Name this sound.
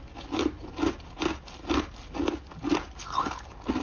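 ice chewing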